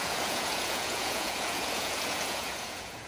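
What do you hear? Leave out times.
Fast, muddy floodwater of a rain-swollen river rushing over rocks and through the channel: a steady rushing hiss.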